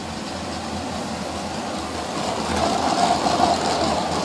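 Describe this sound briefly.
LEGO City train's motor and wheels running along plastic track, heard close up from a camera riding on the train.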